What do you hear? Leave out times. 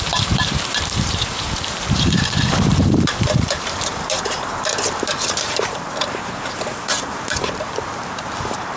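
Wood campfire crackling with irregular sharp pops, along with a spoon stirring and knocking in a metal pot hung over the fire.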